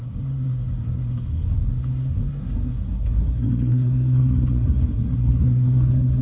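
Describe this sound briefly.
Car engine and road noise heard from inside the cabin as the car pulls away from a stop and accelerates. The engine note climbs and drops several times as it shifts up through the gears.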